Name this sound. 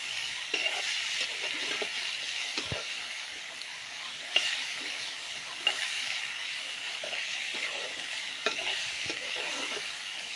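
frying food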